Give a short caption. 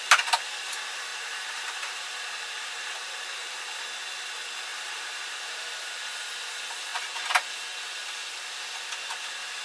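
Steady whir of a fan running, with a few light clicks and knocks from tools and containers as thickened epoxy is worked into the plywood hull seam.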